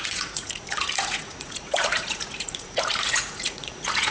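Bathwater splashing and dripping in a stainless steel sink as a hand scoops water over a wet cat's back, about once a second.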